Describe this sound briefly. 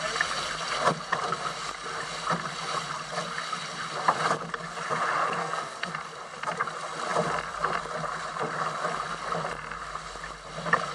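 Water rushing and splashing along the hulls of a Weta trimaran under sail, mixed with wind on the microphone.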